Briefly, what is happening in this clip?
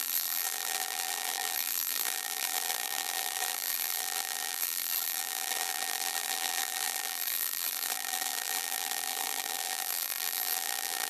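Table saw running steadily, its blade cutting plywood in a series of short passes as the panel is pushed through on a sled to cut out slots. Each pass brings a brief, louder hiss over the steady hum of the motor.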